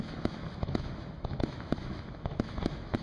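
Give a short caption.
Fireworks display: a dense, unbroken run of bangs from bursting aerial shells, with crackling mixed in.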